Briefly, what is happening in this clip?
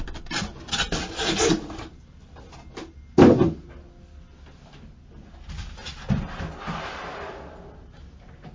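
A cardboard shipping case being opened and the shrink-wrapped boxes of trading cards inside slid out and stacked. The sounds are scraping and rubbing of cardboard and plastic wrap, and sharp knocks as boxes are set down.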